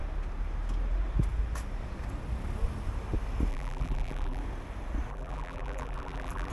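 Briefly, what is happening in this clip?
Road traffic on a city street: cars driving by.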